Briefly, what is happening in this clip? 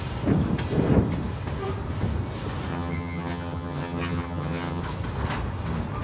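Freight train rolling past, its cars' wheels clicking and clattering on the rail over a steady low rumble.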